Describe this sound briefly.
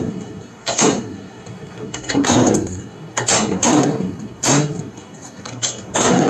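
Homemade lever-operated hole punch punching holes through thin sheet metal.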